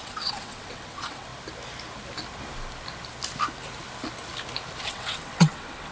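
Close-miked chewing of a burger: faint, wet mouth clicks and crackles, with a sharper knock just before the end.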